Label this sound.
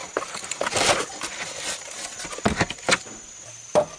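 wood chopping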